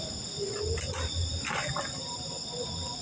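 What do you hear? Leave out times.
Dry bamboo sticks and twigs cracking and rustling as they are gathered by hand.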